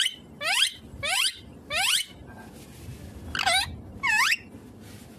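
Indian ringneck parakeet calling: six short, high calls, four in quick succession about every half second, then a pause and two more.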